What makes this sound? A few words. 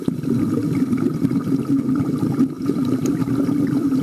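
underwater bubbles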